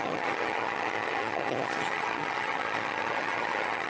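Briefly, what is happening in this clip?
Squeegee strokes pushing ink across a screen-printing screen on a manual press, faint under a steady hum.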